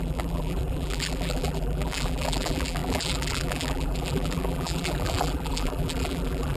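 Scattered sharp clicks and crackles of a tree climber moving about on a limb: rope and climbing hardware handling and boots and gloves scraping on bark. They come over a steady low background rumble.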